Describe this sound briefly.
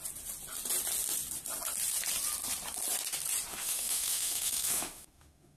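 Packaging being unwrapped and handled by hand.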